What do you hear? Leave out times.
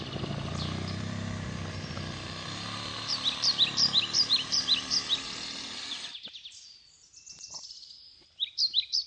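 Campfire crackling, with scattered sharp pops over a steady hiss.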